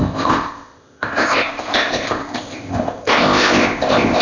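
Kitchen handling noises: a drawer and utensils clattering and scraping while a spoon is fetched, with a louder scraping stretch about three seconds in.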